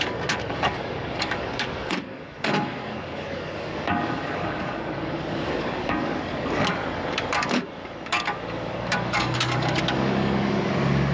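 Metal clinks and knocks as the clamps on a tanker trailer's dome lid are worked by gloved hands, setting the lid so it sits cracked open for venting. One ringing clang about four seconds in. A low steady hum comes up near the end.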